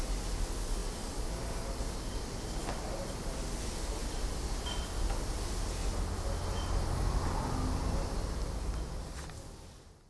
Behind Hart Street, Edinburgh, Edinburgh, UK - Watering the gardens behind the house where Catherine Hogarth was born
This is the sound of a small, green enclave behind the houses of Hart Street. The land is bordered on all sides by tall, Georgian buildings, and divided up into individual gardens. I was on the trail of Catherine Hogarth - the woman who later became Catherine Dickens when she married Charles Dickens - when I found this little patch of green. Catherine was born at 8 Hart Street but, as we learned from a knowledgeable resident, all the houses on the even numbered side of this street were joined together to form a hotel, then divided up again into private residencies, so "Number 8" no longer exists! In trying to hear where Catherine played or grew up as a young girl, the atmosphere of this small green patch and the general ambience of the street is the closest I may get.
22 March 2016